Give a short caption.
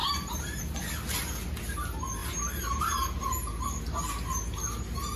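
Five-week-old golden retriever puppies whining and squeaking.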